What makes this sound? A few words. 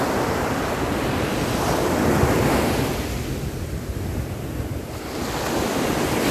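surf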